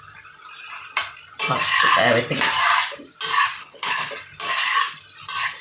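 A metal spoon scraping and clanking against a wok while stir-frying instant noodles with vegetables. Sharp strokes come roughly once a second from about one and a half seconds in.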